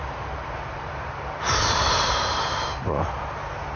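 A man's long, loud breath out into the microphone, a sigh lasting over a second that fades away, followed by a spoken 'bro'.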